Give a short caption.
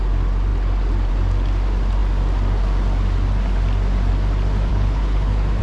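A bass boat's outboard motor idles with a steady low hum.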